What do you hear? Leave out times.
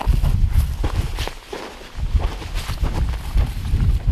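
Footsteps through dry prairie grass during a stalk, with wind buffeting the microphone in irregular low rumbling gusts.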